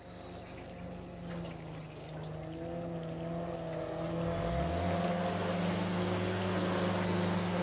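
Outboard jet boat engine running on plane, growing steadily louder as the boat approaches, with its pitch rising about four and a half seconds in. A steady low engine hum runs underneath.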